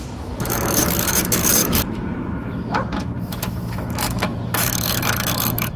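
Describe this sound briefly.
Hand tools working at bolts and a wiring connector inside a car's trunk lid: scattered sharp clicks and knocks of tool on metal and plastic, with short rustles.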